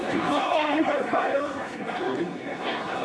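Voices talking and chattering, several people at once, with a large-hall echo.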